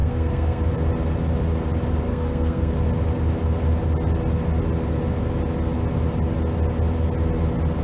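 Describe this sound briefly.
Steady cabin drone of a jet airliner in cruise flight: engine and airflow noise heard inside the cabin, a deep rumble with several steady hum tones over it, unchanging throughout.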